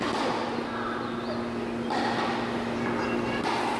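Two sharp tennis-ball knocks, about two seconds in and again near the end, echoing under the roof of a covered court, over a steady low hum.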